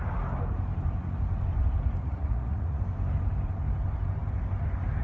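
Truck driving along, with a steady low engine and road rumble heard from inside the cab.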